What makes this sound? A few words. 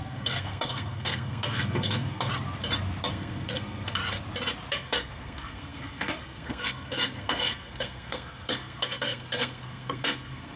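spatula and wok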